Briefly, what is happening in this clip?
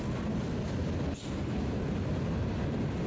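Loaded double-stack intermodal container cars of a CSX freight train rolling steadily past close by: a continuous rumble of steel wheels on the rails.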